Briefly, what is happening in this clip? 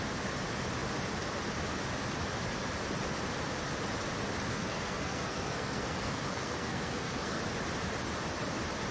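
Mountain torrent rushing over boulders in white-water rapids: a steady, unbroken rush of water.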